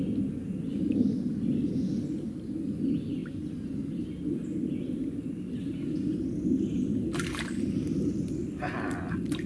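Steady low outdoor rumble with faint bird chirps above it. In the last couple of seconds come a few sharp clicks and a short splashy burst as the light spinning rod is lifted and the line comes out of the creek.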